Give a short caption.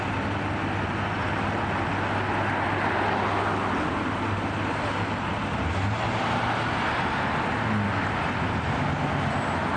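A fire truck's engine running in street traffic.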